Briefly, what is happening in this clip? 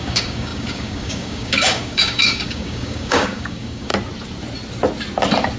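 Sushi kitchen work: scattered clicks and knocks of a plastic sushi-press mold and hands on a cutting board over a steady low hum.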